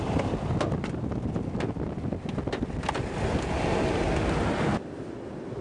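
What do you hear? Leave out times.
Strong wind buffeting the camera microphone, a loud rushing noise with scattered sharp clicks and pops.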